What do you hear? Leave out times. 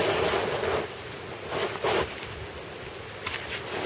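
Young pine shoot tips being cut off by hand.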